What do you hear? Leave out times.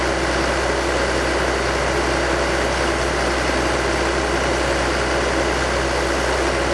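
Engine of an Al-Jon Model 400 logger/baler idling, a steady low hum that does not change.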